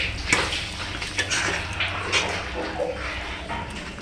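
Curry simmering in a steel kadai, sizzling and bubbling as fried small fish are added, with a few light clinks of a steel plate and spatula against the pan.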